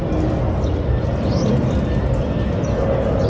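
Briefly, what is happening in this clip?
Outdoor ambience: a steady low rumble, with a few short, high bird chirps scattered through.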